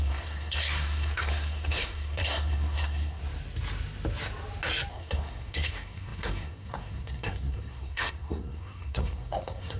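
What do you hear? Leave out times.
A metal spatula scraping and tapping against a black wok, stirring corned beef and egg in irregular strokes, with light frying sizzle underneath.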